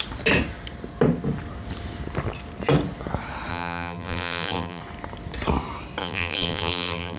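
Forks and spoons clinking and scraping against steel plates, with drinking glasses set down on a wooden table: about half a dozen sharp clinks and knocks at uneven intervals.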